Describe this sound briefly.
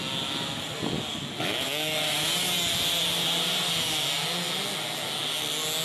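Several two-stroke underbone racing motorcycles going by at racing speed, their buzzing engines overlapping and rising and falling in pitch as they rev and pass.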